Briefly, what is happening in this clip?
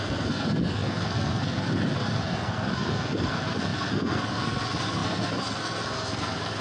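Yamaha R15 motorcycle's single-cylinder engine running while the bike is ridden slowly over a rough road.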